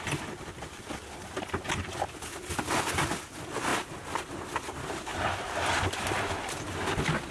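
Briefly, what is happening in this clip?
Loose dirt being scraped, scooped and shuffled with hand tools and a woven basket.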